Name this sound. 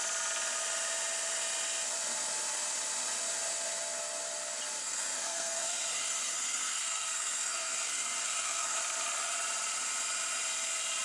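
belt sander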